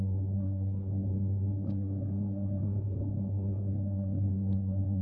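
Steady low drone of a car travelling at speed, heard from inside the cabin: engine and road noise holding one even pitch.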